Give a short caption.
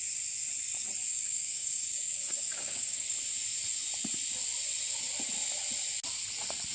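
Outdoor rural ambience: insects buzzing steadily at a high pitch, with scattered light clicks and rustles and a chicken clucking briefly a couple of times.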